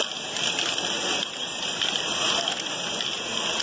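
LEGO Great Ball Contraption modules running: a steady rattle of small plastic balls rolling through LEGO lifts and conveyors, with scattered sharp clicks as balls drop and knock against the parts.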